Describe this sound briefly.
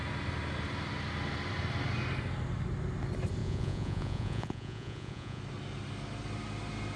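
Car engine running steadily, heard from inside the cabin.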